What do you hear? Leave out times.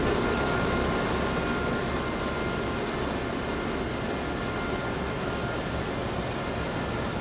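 Massey Ferguson 760 combine harvester running under load, its six-cylinder Perkins diesel engine giving a low steady hum.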